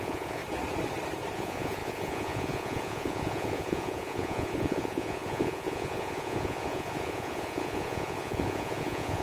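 Car idling, heard from inside the cabin as a steady, even hum with no sudden sounds.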